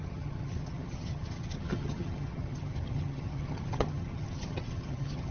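A stack of trading cards being flipped through by hand: faint sliding and a few soft card flicks over a low steady hum.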